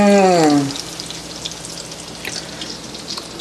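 A woman's drawn-out vocal sound of pleasure while eating, about a second long and falling in pitch. After it, mushrooms in fat in a cast-iron skillet keep sizzling and crackling softly.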